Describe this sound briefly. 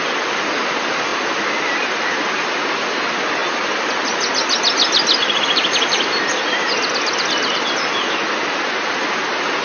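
Waterfall rushing steadily over rocks.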